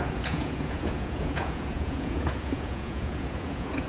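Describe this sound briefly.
Crickets chirping in a steady pulsing chorus over a constant high insect drone, with faint clicks of chewing and handling food scattered through.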